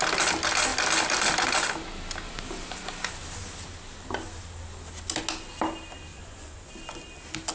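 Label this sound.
sewing machine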